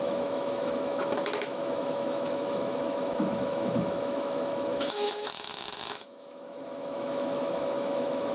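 YesWelder MIG 205DS MIG welder arc crackling in one burst of about a second, a little past the middle, as a tack weld is laid on the edge of a thin sheet-metal patch panel. A much shorter crackle comes about a second in.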